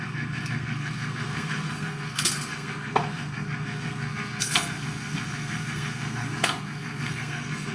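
Steady machine hum of the anesthesia ventilator, broken by four sharp clinks of steel surgical instruments being handled and set down, about two and a half, three, four and a half and six and a half seconds in.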